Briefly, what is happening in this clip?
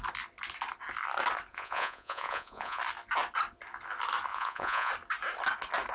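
Latex modelling balloon squeaking and crackling as it is twisted and rubbed by hand: a quick, irregular run of short squeaks and creaks.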